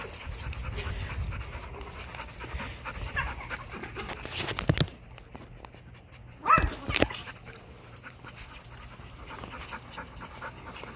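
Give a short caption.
Dogs panting at play.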